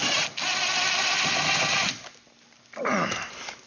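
Power drill/driver spinning a socket on the side-mirror mounting bolt to loosen it, running steadily for about two seconds and then stopping.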